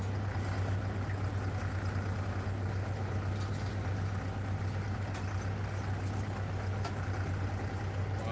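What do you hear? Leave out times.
Engine of a truck-mounted forklift running steadily with a deep hum while it lifts a pair of one-ton quarry blocks off a flatbed trailer.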